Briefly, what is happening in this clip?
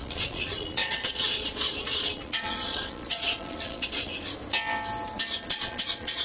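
Metal ladle scraping and clanking rapidly against a large black wok as fried rice is stirred and tossed, over a steady sizzle of frying. The wok gives a brief metallic ring now and then.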